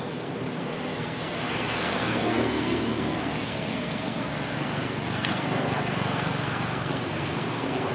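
A motor vehicle's engine running in the background, swelling louder about one and a half seconds in, with a faint click a little before five and a half seconds in.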